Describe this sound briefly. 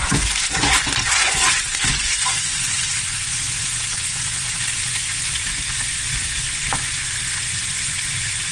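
Bacon-wrapped asparagus frying in a nonstick pan.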